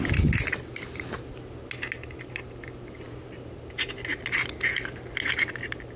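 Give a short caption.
Metal clamp-style belt buckles handled together, giving scattered light metallic clicks and scrapes.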